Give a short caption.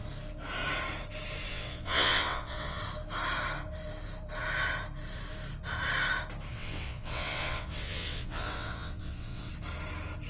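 A woman's quick, frightened breathing, stifled behind her hand.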